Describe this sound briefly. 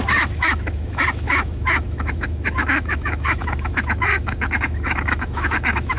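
A flock of ducks and geese calling.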